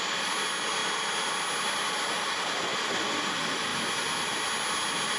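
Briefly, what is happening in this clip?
JetCat P160SE turbine of a radio-controlled A-4 Skyhawk jet running with a steady rushing whine.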